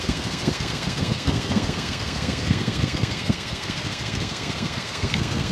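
Helicopter engine and rotor noise heard from inside the cabin, a steady low rumble.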